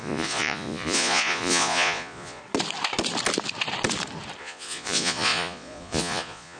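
Rifle fire from several shooters on a firing range: about a dozen sharp shots at irregular intervals, some overlapping, thinning out near the end.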